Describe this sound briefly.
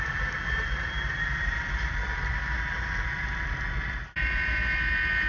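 Sound decoder of an HO-scale WalthersProto EMD GP35 model locomotive playing a running turbocharged diesel prime mover, with a steady low rumble under a high whine.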